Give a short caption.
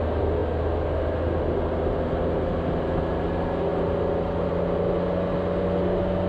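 Motorcycle engine running at road speed, heard from on the bike with wind and road noise.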